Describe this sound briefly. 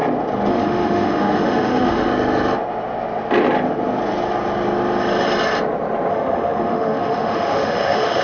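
Roughing gouge cutting a square maple blank spinning on a wood lathe, rounding it into a cylinder.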